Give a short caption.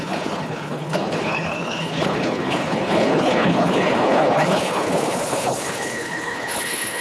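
London Underground Piccadilly Line 1973-stock train running through the junction's points and crossings.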